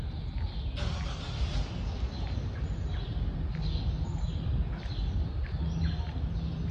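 Small birds chirping over and over in the street trees, over a steady low rumble and the soft footsteps of someone walking. A brief rushing hiss comes about a second in.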